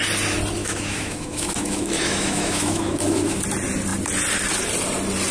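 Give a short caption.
Chayote vines rustling as the shoots are gripped and pulled by hand, with a few sharp snaps of stems breaking. A bird calls in the background.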